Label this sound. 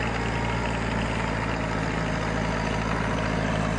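tractor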